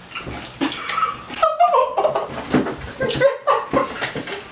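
Two people's wordless vocal reactions: laughing, with gagging noises behind a hand over the mouth, in short broken bursts, a reaction to a foul-tasting jelly bean.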